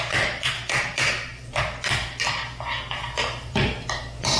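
Wire potato masher mashing boiled potatoes in a saucepan, knocking and clinking against the pot in a quick, uneven run of strokes, about three a second.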